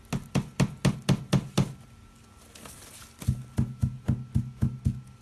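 African grey parrot rapping its beak against a plastic rubbish bin: two quick runs of hollow knocks, about four a second and seven or eight in each run, the second starting a little past the middle.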